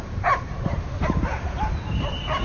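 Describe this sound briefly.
Dogs barking in an off-leash dog park.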